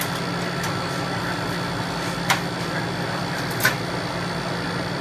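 Steady low machine hum, with a couple of sharp clicks of a metal spatula against a paper cup and the steel cold plate as rolled ice cream is packed into the cup.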